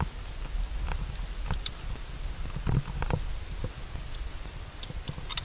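Via ferrata climbing gear clicking and knocking: about a dozen scattered light clicks, irregularly spaced, from carabiners and hands on the iron rungs, over a steady low rumble.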